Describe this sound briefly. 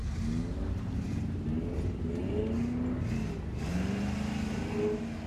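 4x4 pickup truck engine revving hard again and again.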